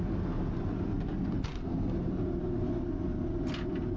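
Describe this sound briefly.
Steady drone of a jet airliner's cabin in flight, engine and airflow noise.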